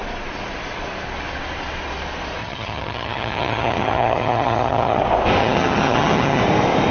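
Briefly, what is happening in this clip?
Road traffic on a sealed highway.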